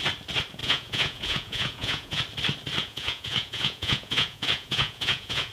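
Hand in a plastic food handler's glove rapidly patting wet leather filler compound on a leather sofa to emboss a texture into it: a faint, even patter of about five dabs a second.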